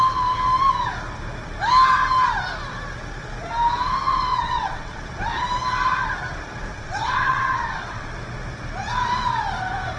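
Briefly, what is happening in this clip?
A person wailing in distress.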